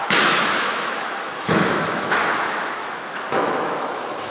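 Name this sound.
thud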